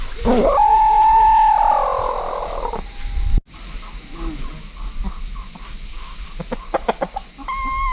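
A rooster crowing: one long call that rises, holds a steady pitch for over a second, then falls away. A few short clucks come a couple of seconds before another long, falling call begins near the end.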